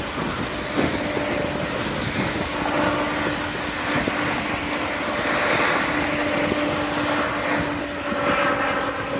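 Jet airliner on landing approach, its engines giving a steady hum with a whine that builds as it draws nearer, over gusty wind buffeting the microphone.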